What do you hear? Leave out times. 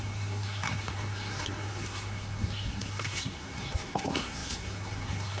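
A knife scraping and tapping against a mortar as pounded crab-prahok paste is scooped out and spread onto a banana leaf, giving scattered sharp clicks.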